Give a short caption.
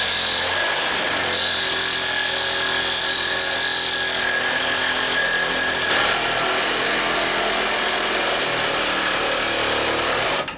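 Cordless reciprocating saw running steadily as its blade cuts through a steel PTO shaft tube clamped in a vise.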